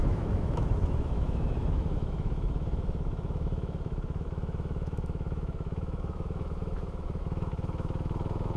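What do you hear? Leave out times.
KTM 390 Duke's single-cylinder engine running steadily as the motorcycle is ridden.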